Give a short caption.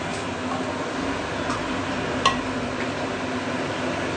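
A wooden spoon stirs soup in a stainless steel pan.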